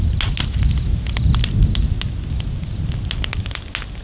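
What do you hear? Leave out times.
A large wood fire crackling, with sharp irregular pops and snaps throughout.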